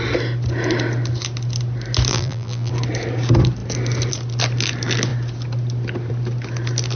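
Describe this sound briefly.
Clear plastic shrink wrap on a card deck being slit with scissors and peeled off by hand: irregular crinkling and tearing.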